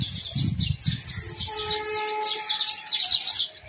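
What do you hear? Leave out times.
Many small birds chirping and twittering in a rapid, continuous chorus, faint against a low intermittent rumble.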